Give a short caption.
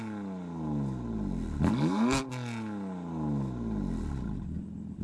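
De-catted BMW F80 M3 with its S55 twin-turbo inline-six free-revving with the exhaust valves open: a series of sharp throttle blips, each rising quickly and falling back.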